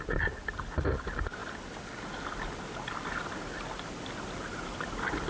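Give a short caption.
Sea water splashing and sloshing as a person moves through it.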